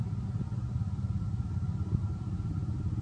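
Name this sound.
engine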